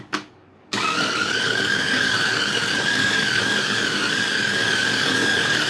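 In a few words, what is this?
food chopper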